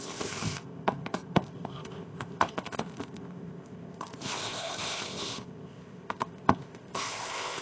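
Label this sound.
cordless drill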